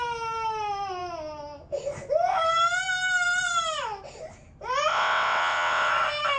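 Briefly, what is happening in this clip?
A toddler crying in three long wails with short breaths between, the first slowly falling in pitch, the last rough and strained; she is fussing to be let outside.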